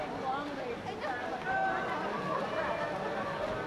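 Background voices of spectators and swimmers at a pool, talking and calling, fainter than the commentator, over a steady wash of noise.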